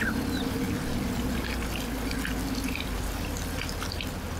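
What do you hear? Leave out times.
Ambient soundscape of scattered short high chirps and ticks over a low drone.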